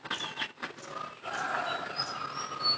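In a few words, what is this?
rooster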